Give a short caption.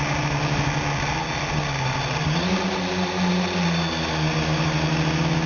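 Quadcopter's electric motors and propellers whirring, heard from the craft's own onboard camera, a steady hum over a broad hiss.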